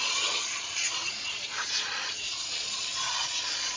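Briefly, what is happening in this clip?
Compressed-air spray gun hissing steadily as it blasts a cleaning mist over the bare deck of an engine block with the cylinder head removed.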